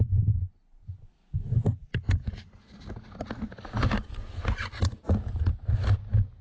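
Mountain bike rolling down a rough dirt trail, heard from a camera on the rider or bike: low wind buffeting on the microphone, a short lull, then a run of rattles and knocks as the bike goes over bumps.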